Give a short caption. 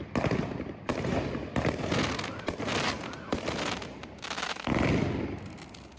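A 20-shot, 500-gram consumer firework cake firing: a rapid series of sharp launch reports and aerial bursts in clusters with short lulls between, each burst trailing off.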